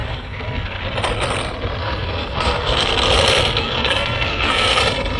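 DJI RoboMaster S1 robot driving over asphalt: a mechanical whirr from its wheel motors and mecanum wheels, getting louder about three seconds in as it passes close, then falling back.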